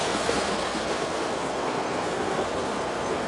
ile de Ré, edge of beach, bag and surf, stones roll under water.
The sea is relatively powerful, I am in the water, the boom above the waves.